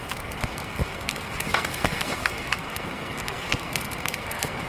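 Wood fire crackling in a fire pit, with many sharp pops scattered through a steady hiss.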